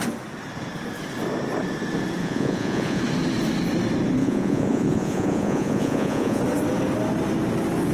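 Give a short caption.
Tram heard from inside, pulling away and gathering speed.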